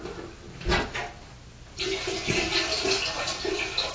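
Water rushing and splashing into a toilet bowl for about two seconds, as rinse water from a plastic hermit crab tank is dumped down the toilet. A short knock comes about half a second in.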